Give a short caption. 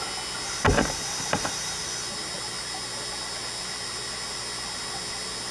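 Underwater ambience with a steady hiss, broken by two sharp knocks.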